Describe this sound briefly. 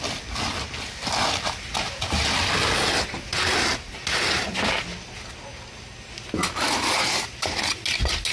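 Wooden hand float scraping and smoothing wet concrete on a stair step.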